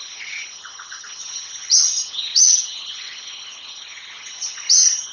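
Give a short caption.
Outdoor forest ambience.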